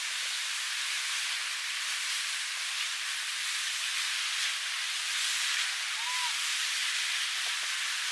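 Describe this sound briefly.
Steady hiss of rain falling, with almost no low rumble.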